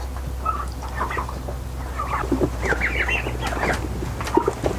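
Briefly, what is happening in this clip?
A flock of young turkeys calling in many short, overlapping peeps and chirps, with a few sharp clicks and a low steady hum underneath.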